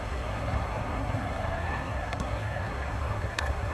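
Boeing 747-200 freighter's jet engines running at low power as the aircraft rolls along the runway after landing: a steady rumble with a constant whine on top.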